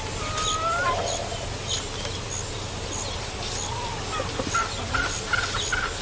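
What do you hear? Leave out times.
Free-range chickens clucking softly while they forage.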